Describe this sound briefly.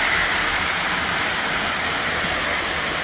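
Lionel O-27 toy train running on tinplate track with a steady rumble and rattle of wheels and motor.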